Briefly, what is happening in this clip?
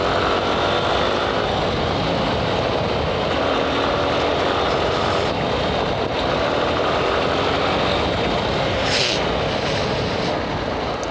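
Yamaha Ténéré 250's single-cylinder four-stroke engine running under way. Its pitch rises and falls again and again as the rider works the throttle and gears.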